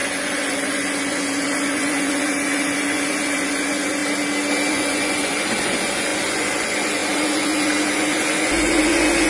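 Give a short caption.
Pigeon electric hand mixer running, its beaters whisking a thin coffee-and-milk mixture in a plastic bowl.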